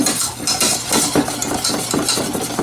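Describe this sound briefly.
Wire whisk beating thick chocolate icing in a stainless steel saucepan.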